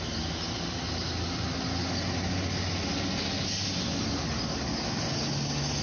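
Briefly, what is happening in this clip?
Delivery truck's diesel engine idling steadily, a continuous low drone.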